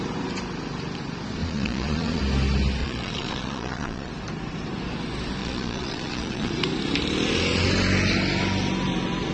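Motorcycles and a small car passing close by on the road, their engines running; in the second half one engine rises in pitch as it pulls away.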